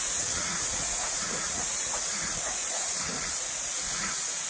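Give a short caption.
Nilfisk pressure washer jet spraying water onto car paintwork: a steady, continuous hiss, rinsing foaming prewash off the bodywork.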